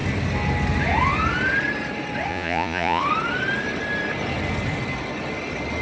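Siren whoops: several rising sweeps that climb and level off, some overlapping at different pitches. One comes about a second in, a cluster of short ones follows, and the longest comes near the three-second mark, held for about a second. A steady low rumble runs underneath.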